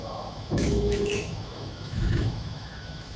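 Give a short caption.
Mostly near silence, with a few faint, scattered taps and clicks of a fork and knife against a plate as prickly pear fruit is cut up.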